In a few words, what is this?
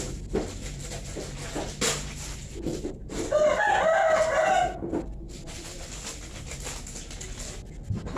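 rooster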